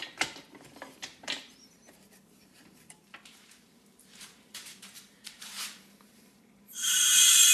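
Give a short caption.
Metal knocks and clanks as the lid of a resin-casting pressure pot is handled and fastened down.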